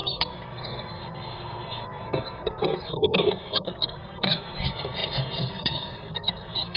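Squirrel's claws scratching and scraping on the wooden walls of a nest box: irregular clicks and short scrapes starting about one and a half seconds in, thickest a second or so later and again near the end, over a steady background hum.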